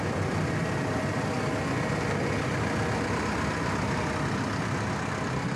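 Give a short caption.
Tractor engine running while a trailed potato digger works, with its rattling elevator and potatoes and clods clattering in many quick knocks.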